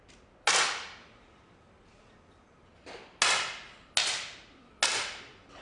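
10 m air pistols fired by several competitors in turn: four loud, sharp cracks and a couple of fainter ones a second or so apart, each with a short echoing tail.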